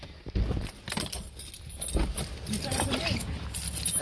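Handling noise from a phone being moved against clothing: irregular rubbing, scraping and knocking with small clinks. Faint voices come in about three seconds in.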